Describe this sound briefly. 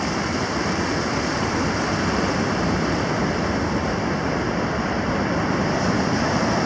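Steady wash of ocean surf breaking on a sandy beach, mixed with shallow creek water running over rocks into the sea.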